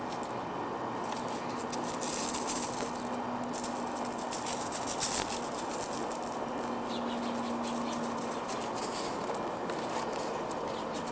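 Light crunching and pattering of footsteps on garden gravel over a steady outdoor hiss, with two busier bursts of crunching about a third and halfway through.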